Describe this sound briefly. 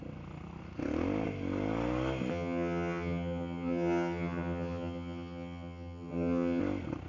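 Dirt bike engine heard from on board while riding, revving up and down again and again with the throttle, with a few sharp knocks from the bike over rough ground.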